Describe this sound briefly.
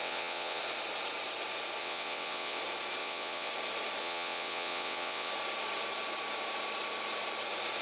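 A 4x24-inch belt sander running steadily with a 120-grit aluminium oxide belt, while an old steel chisel is ground flat against the belt. The sound is an even whine and rush.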